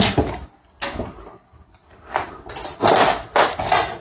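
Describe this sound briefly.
Footsteps crunching over fallen plaster and broken wood on an old wooden floor, in irregular clicks and crunches.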